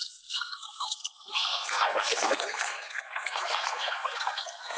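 Muddy water splashing and sloshing through a woven bamboo basket worked in a river. It starts about one and a half seconds in with a dense wet crackle.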